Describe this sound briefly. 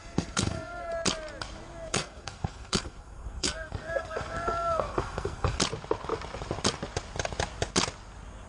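Paintball markers firing in sharp, irregular pops, sometimes two or three in quick succession.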